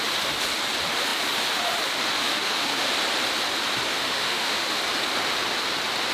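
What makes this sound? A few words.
rain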